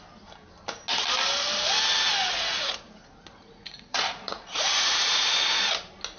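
Ingco cordless drill driving screws into a small wooden block, running in bursts of about two seconds each, three times, with small clicks and taps between the bursts as the next screw is set on the bit.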